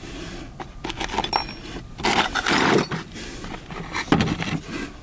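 Old metal tools being rummaged through in a wooden toolbox: loose pieces clinking and scraping against each other and the box, with a short ringing clink about one and a half seconds in and a sharp knock near the end.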